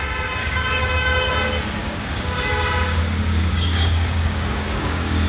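A vehicle horn sounding twice, a long steady toot and then a shorter one, over the low rumble of a passing motor vehicle that grows louder after the horn.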